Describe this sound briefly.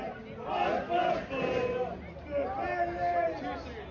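Football supporters singing a terrace chant together, loud and close.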